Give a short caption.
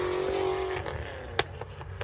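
Car accelerating hard away.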